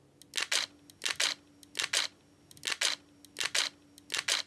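Six evenly spaced pairs of short, crisp clicks, a double click about every two-thirds of a second, over a faint steady hum.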